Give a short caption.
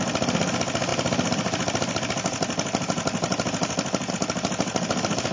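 Kolm EZ65 four-stroke petrol engine in a large model warplane, turning a 22x12 Mejzlik propeller.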